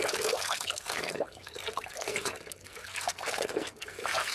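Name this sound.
water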